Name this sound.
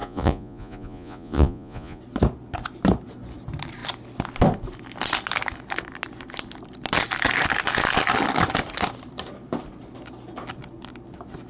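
card pack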